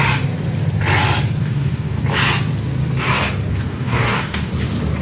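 Footsteps scuffing on a wet tiled floor, about one a second, over a steady low hum.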